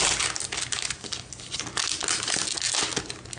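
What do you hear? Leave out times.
Foil wrapper of a Pokémon trading card booster pack being torn open and crinkled in the hands, in several bursts of crackling.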